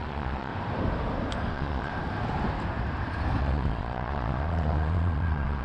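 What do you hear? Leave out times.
Steady low rumble of road traffic on the bridge, swelling and easing as vehicles pass, mixed with wind noise on the microphone.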